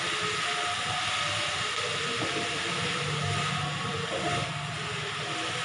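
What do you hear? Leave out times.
Shredded vegetables sizzling with a steady hiss in an aluminium kadai while a wooden spatula stirs and tosses them, with scattered scrapes and knocks of the spatula against the pan.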